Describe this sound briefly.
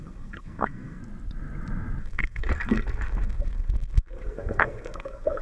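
Underwater sound through an action camera's waterproof housing: muffled water movement and gurgling.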